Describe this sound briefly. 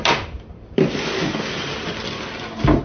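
Handling noise as a chainsaw battery charger is taken out of its cardboard box and set on a wooden table: four knocks and a stretch of rustling.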